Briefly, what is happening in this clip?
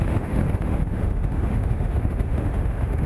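Strong wind buffeting the microphone: a loud, steady low rumble.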